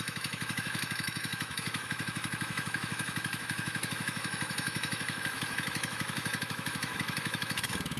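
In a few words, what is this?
motorcycle engine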